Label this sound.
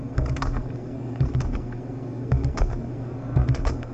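computer keyboard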